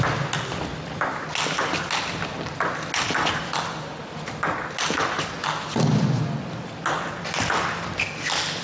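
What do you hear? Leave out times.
Table tennis rally.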